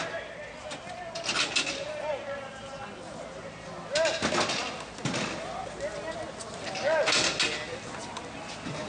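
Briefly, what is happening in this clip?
Distant voices of players and spectators calling across an outdoor rink, with scattered sharp knocks of sticks and ball.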